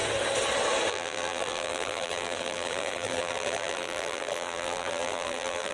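Denel Rooivalk attack helicopter hovering low: a loud, steady, fast rotor beat with a steady whine over it.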